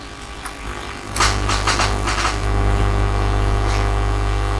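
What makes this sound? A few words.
computer keyboard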